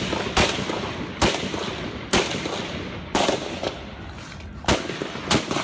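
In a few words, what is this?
gunshot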